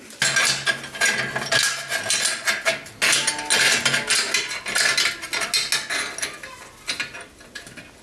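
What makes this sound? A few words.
power tool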